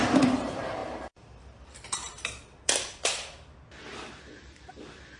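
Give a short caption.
Small household objects clattering and knocking as a cat pushes them off a cabinet and counter onto the floor.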